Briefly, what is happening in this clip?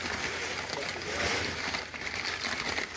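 Crumpled newspaper packing rustling and crinkling as it is pulled off a figurine, a continuous run of small crackles.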